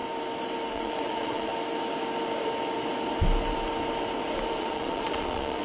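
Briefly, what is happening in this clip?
TIG welding arc running steadily as a joint is welded up: a continuous hiss with a constant hum.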